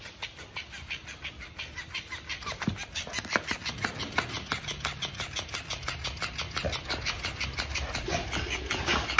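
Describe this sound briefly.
Electric flopping fish toy's motor-driven tail slapping on a wooden floor: a rapid, even tapping.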